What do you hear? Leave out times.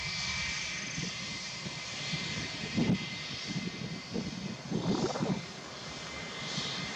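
Jet airliner's twin turbofan engines running on the ground, a steady high whine under a roar that swells and fades in irregular surges.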